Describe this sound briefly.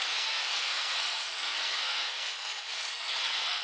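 Many small metal lighter valve parts rattling and sliding as they are shaken over a perforated loading plate.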